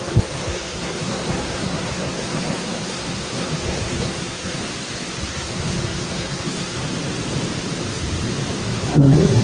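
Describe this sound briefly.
Steady rain hiss with rolling thunder.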